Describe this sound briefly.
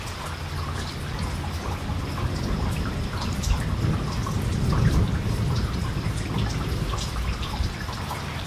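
Steady rain falling, with many small drips and spatters.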